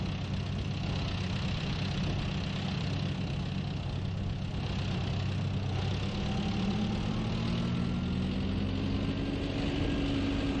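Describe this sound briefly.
John Deere tractor's diesel engine running steadily.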